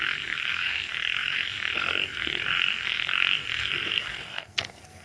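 A dense chorus of frogs calling, a steady pulsing high-pitched trill that cuts off about four and a half seconds in. Then come a few footsteps crunching through grass near the end.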